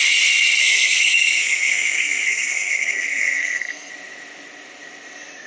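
A long, forceful breath-out hissed through the teeth as part of a breathing exercise. It is loud for about four seconds, then trails off into a faint hiss.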